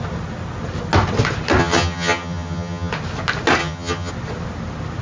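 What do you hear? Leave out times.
Cats playing in cardboard soda boxes: irregular thumps and scuffling knocks against the cardboard, about six sharper ones among fainter taps.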